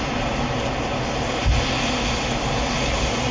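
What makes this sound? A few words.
river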